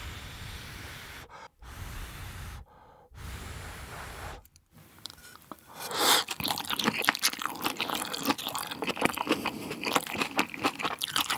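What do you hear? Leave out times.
Close-miked eating of spicy grilled pork belly with seasoned green-onion salad.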